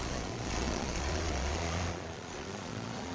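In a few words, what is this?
vehicle engine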